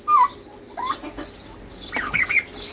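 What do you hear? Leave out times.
Domestic turkeys and chickens calling in a pen: a run of short clucks and yelps.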